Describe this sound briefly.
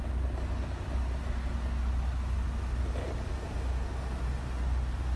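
Skateboard wheels rolling over cracked asphalt: a steady low rumble with a few sharp clicks where the wheels cross seams and cracks.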